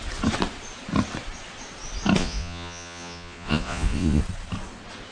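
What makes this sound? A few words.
pig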